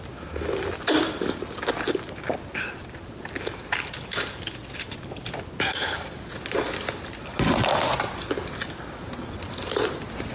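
A person biting into and chewing raw lemon wedges, with irregular sharp clicks and smacks at the mouth; the strongest come about five and a half and seven and a half seconds in.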